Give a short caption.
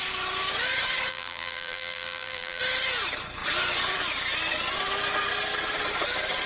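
Small 180-size brushed electric motor and gears of a 1:16 RC drift car whining.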